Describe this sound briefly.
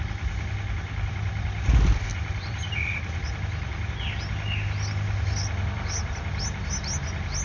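Bulbul nestlings begging.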